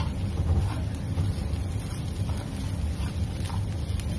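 Spatula stirring and scraping grated coconut, sugar and cashews around a nonstick frying pan: a sharp clack just at the start, then a few soft scrapes over a steady low hum.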